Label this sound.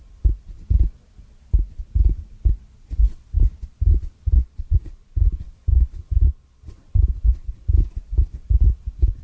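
sponge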